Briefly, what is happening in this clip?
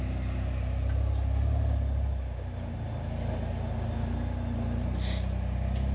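A rock buggy's 3.4 L Toyota V6 engine running at low revs as the buggy crawls up onto a boulder.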